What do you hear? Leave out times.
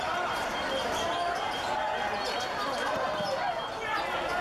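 Players and onlookers shouting on a hard outdoor court, with several sharp knocks of a football being kicked and bouncing on the court surface.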